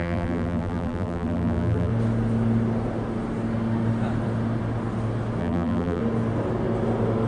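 R160 subway train standing at the station platform, its onboard equipment running with a steady low hum and a second, higher hum over a rumble. The level does not rise or fall, so the train is stopped, not moving.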